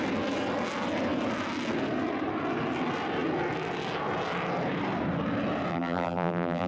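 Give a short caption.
F-35 fighter's F135 jet engine at high power, afterburner lit, a loud continuous rumble of jet noise.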